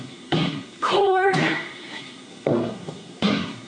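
Thuds of feet and hands hitting the floor during burpees with a jump: several sharp landings a second or so apart, with a brief bit of voice about a second in.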